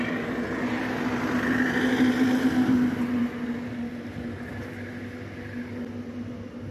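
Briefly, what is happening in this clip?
Road traffic.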